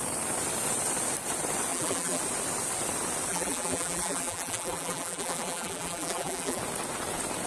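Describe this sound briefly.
Heavy rain falling steadily, an even hiss of countless drops.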